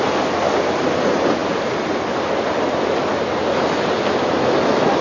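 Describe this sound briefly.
A boat's engines drone steadily with a thin high whine over wind and breaking surf.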